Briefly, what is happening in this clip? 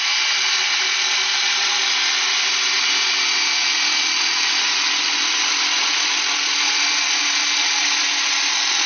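Bosch PST 800 PEL jigsaw running steadily as it cuts a laminated chipboard panel.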